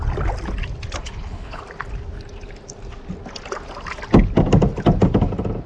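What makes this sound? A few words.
knocking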